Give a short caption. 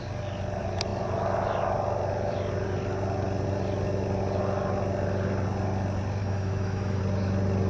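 Light single-engine piston airplane's engine running steadily.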